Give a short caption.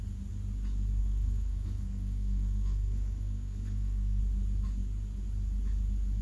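Steady low hum of room background.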